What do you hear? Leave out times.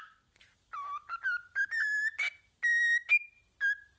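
Cockatiel whistling: a long run of short, clear whistled notes at about the same pitch, with brief gaps between them.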